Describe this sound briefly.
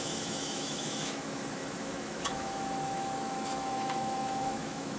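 Steady running hum of a 1991 Miyano LE-31 CNC turning center standing powered up after a tailstock move.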